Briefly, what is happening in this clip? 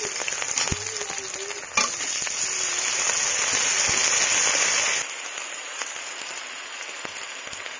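Sliced onions and garlic frying in hot oil in a wok, a steady sizzle that drops and swells abruptly a few times, with a few soft knocks.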